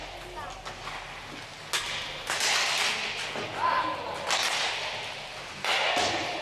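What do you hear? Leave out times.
Inline hockey warm-up: repeated sharp cracks of sticks hitting pucks and of pucks striking the rink boards, coming at irregular intervals, each with a short echo in a large hall.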